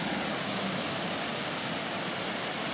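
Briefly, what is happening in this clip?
Lifted GU Nissan Patrol on 35-inch tyres, with lockers engaged, stuck in a deep mud hole, its engine revving up and down as the driver tries to drive out.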